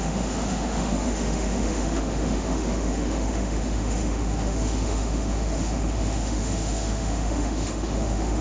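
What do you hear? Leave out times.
Mahindra 585 DI diesel tractor running steadily under load, driving a groundnut thresher through its PTO while peanut vines are fed into the thresher drum. The machinery makes a continuous loud rumble, with a few faint knocks.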